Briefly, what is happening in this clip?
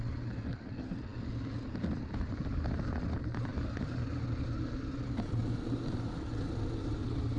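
RC monster truck running flat out, heard from a camera riding on it: the motor and drivetrain whirring with tyre and bumping noise.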